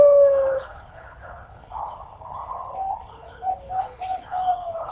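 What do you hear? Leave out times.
Zebra dove cooing: repeated phrases of rapid staccato coos, each ending in a drawn-out falling note.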